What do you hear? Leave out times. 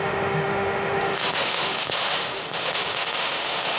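MIG welding arc crackling steadily as a bead is run along a steel I-beam.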